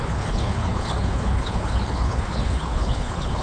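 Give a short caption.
Spinning reel being cranked on a slow retrieve.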